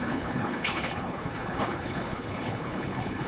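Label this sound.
machinery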